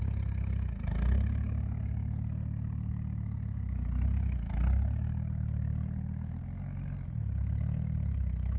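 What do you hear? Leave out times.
Land Rover Defender Td5 five-cylinder turbo-diesel engine pulling at low speed over rough ground, its revs rising and falling, with a thin high whine that slowly rises in pitch and a few knocks.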